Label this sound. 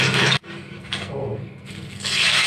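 frying oil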